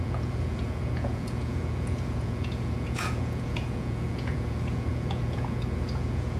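Steady low hum with faint scattered ticks and one sharper click about two and a half seconds in, as a plastic bottle of PAG 46 oil is handled and poured into an A/C compressor.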